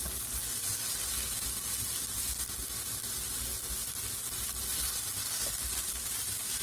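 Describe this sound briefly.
Raw ground-beef burger patties and sliced onions frying in oil on an electric skillet.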